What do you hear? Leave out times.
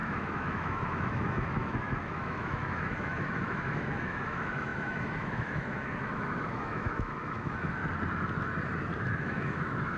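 Model subway train's motor and wheels running steadily along the track, heard close up from a camera riding on the train, with a whine that wavers in pitch.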